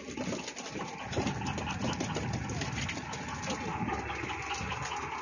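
A fishing boat's engine idling steadily, with many small clicks and knocks over it.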